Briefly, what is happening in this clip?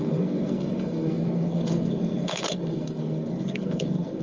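Small metal clinks and taps as steel valve springs, retainers and T-handle tools are handled on a D15 diesel engine's cylinder head.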